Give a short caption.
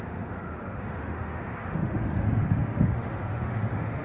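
Downtown street traffic noise: a steady hum of passing cars.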